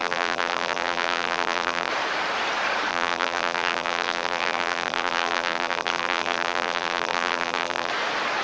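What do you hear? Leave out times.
Mountain creek flowing steadily: an even rush of water with many small splashes and gurgles all through.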